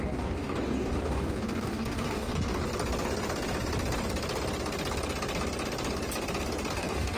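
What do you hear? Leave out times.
Diesel engine of a Sonalika Mileage Master 39 tractor running steadily at idle with a knocking clatter.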